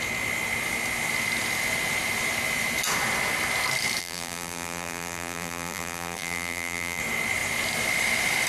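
Flex shaft rotary tool drilling small holes in sheet metal with a very small bit: a steady high whine that stops for about two seconds midway, then starts again. There is a sharp click about three seconds in.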